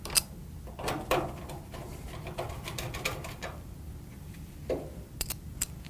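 A quarter-inch nut driver turning a screw into a dryer's sheet-metal panel: faint small clicks and scraping, with a few sharper clicks, two of them close together near the end.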